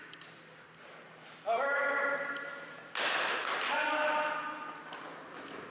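A man calls two long, drawn-out shouted cues to a dog running an agility course, each held on one pitch for about a second. Between the calls comes a sudden sharp thud with a short ring in the large hall.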